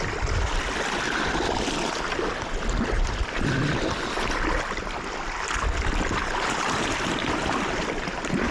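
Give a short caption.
Small sea waves washing and lapping at the water's edge, with irregular low thumps.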